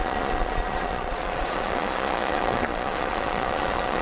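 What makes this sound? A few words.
diesel engine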